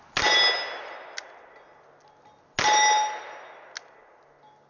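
Two single-action shots from a .357 Magnum Colt Python revolver, about two and a half seconds apart. Each is followed by a ringing that fades over a second or so, and a sharp click comes about a second after each shot as the hammer is cocked for the next.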